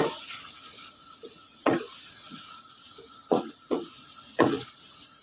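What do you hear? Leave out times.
Wooden spatula stirring boiled meat pieces through a wet tomato and spice masala in a wok, with irregular knocks and scrapes against the pan over a soft sizzle.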